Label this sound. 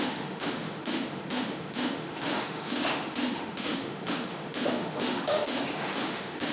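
hand slaps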